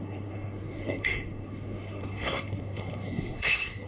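Cutlery on a plate: a few separate clicks and a soft scrape, with a sharper clink and a brief ringing near the end.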